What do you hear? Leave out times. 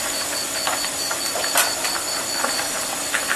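A stainless steel pot of maesaengi (seaweed fulvescens) and oyster soup at a rolling boil on a gas burner, giving a steady bubbling noise, while a wooden spoon stirs it and clicks against the pot now and then.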